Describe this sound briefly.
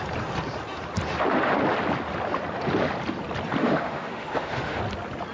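River water splashing and sloshing as a large Nile crocodile moves through the shallows with a hunk of hippo carcass in its jaws.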